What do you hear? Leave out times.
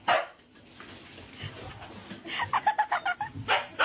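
A dog barking and yipping in short bursts.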